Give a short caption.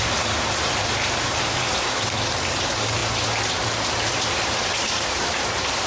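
Steady hiss of rain.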